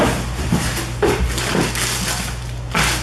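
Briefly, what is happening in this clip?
Cardboard box and plastic-wrapped contents being handled: a few short knocks and rustles.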